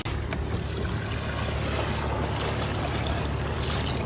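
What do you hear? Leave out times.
Water lapping and trickling against a kayak's hull, steady and fairly quiet.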